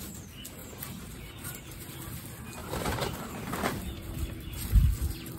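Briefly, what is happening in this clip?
Guinea pigs munching and tugging at fresh grass, with soft rustling of grass blades and hay.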